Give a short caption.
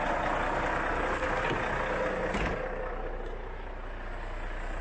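Volvo FH 500 truck's 13-litre straight-six diesel engine idling steadily, its sound swelling and fading slowly. A few sharp clicks are heard here and there.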